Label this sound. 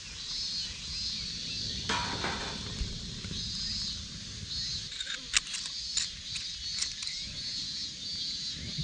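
insects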